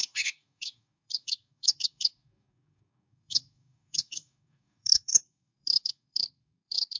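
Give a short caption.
Long-tailed shrike (cendet) singing without a break: a rapid run of short, high chirps and chattering notes.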